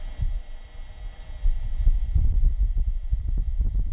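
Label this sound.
wind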